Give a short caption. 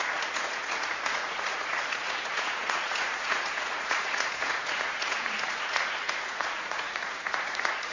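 Concert audience applauding.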